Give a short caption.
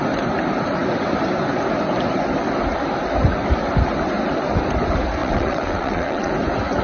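Fast-flowing river rushing over rocks, a steady even rush.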